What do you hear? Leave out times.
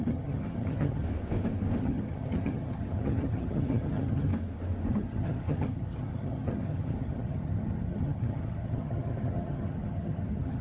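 Passenger train coach running along the line: a steady rumble of wheels on the rails with scattered sharp clicks as the wheels pass over rail joints.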